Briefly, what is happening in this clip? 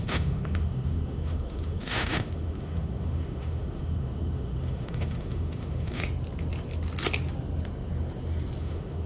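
Promax hook-and-loop (velcro) cable tie tape being pulled apart from its roll in short ripping rasps, four or so.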